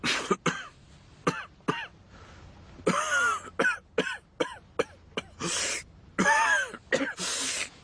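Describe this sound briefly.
A man in a coughing fit: harsh, hacking coughs and throat clearing, broken by strained, voiced groans and gasps.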